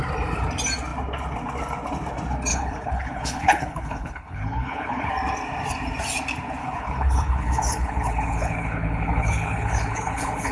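Small Komatsu crawler bulldozer's diesel engine running steadily as it pushes fill, louder for a few seconds past the middle as it works harder. Scattered clanks come from the steel tracks, with one sharp knock about three and a half seconds in.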